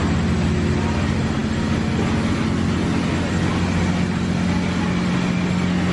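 Engine-room machinery of the steam sternwheeler Natchez running: a loud, steady mechanical din with a constant low hum, heard from inside the engine room.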